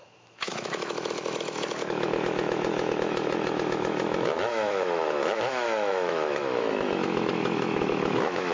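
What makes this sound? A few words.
chainsaw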